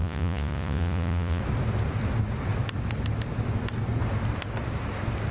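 Firewood burning fiercely in a wood-fired pizza oven: a steady low rumble of the flames with scattered crackles and pops from the burning wood.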